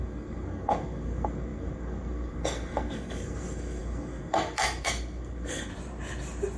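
An egg tapped against the rim of a plastic measuring jug to crack it: a single tap, a few lighter ones, then three sharp taps in quick succession about four and a half seconds in.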